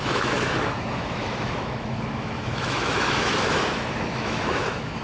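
Boat under way on open water: a steady low engine hum beneath rushing water, with wind buffeting the microphone.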